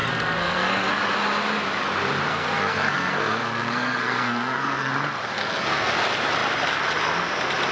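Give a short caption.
Off-road 4x4 truck engine revving as it churns through deep water and mud, its pitch rising and falling, under steady splashing and spraying water.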